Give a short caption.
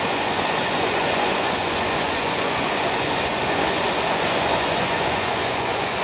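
Freight train of open-top wagons running through a station at speed.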